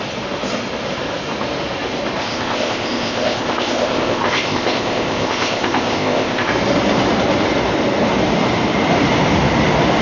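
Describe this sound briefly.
A long freight train of container wagons rolling past, with a continuous rumble and clatter of steel wheels on the rails.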